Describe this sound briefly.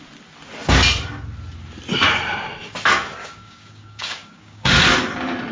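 Heavy welded steel hatch, sheet steel on an angle-iron frame, being lifted off a workbench and handled: a series of scrapes, clanks and knocks of steel.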